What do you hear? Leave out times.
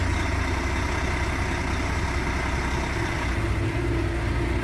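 A heavy truck's diesel engine running steadily at low revs as the truck creeps forward, heard from the cab with the side window down.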